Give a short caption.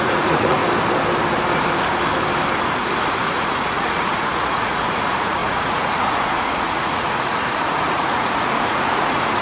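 Steady road-vehicle noise: engines running and traffic rumbling, with no distinct single event.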